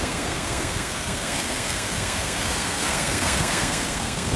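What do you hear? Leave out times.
Rough surf breaking and washing over the rocks of a breakwater: a steady rushing hiss of water, with wind. The sea is running high in a strong wind.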